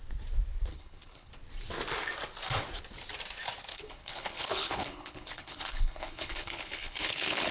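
Cardboard and packaging rustling and scraping with scattered knocks and clicks as parts are pulled out of a shipping box, the rustling loudest near the end.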